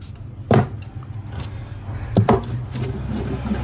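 Sharp metallic clicks and knocks from a hand handling the RC car's metal chassis and motor mount. There is one click under a second in and a quick double click a little after two seconds.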